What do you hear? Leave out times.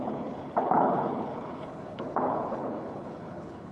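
Distant weapons fire from the fighting in the town.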